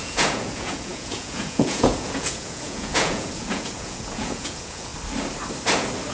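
A mare and her foal shifting about in a stable, with scattered soft knocks and rustles as the mare noses into hay on the floor, over a faint steady hiss.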